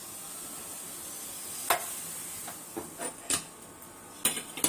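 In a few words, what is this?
pots and pans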